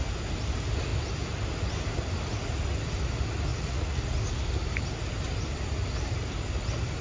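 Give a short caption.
Steady outdoor ambience: a constant low rumble under an even hiss, with a few faint clicks and short high chirps scattered through it.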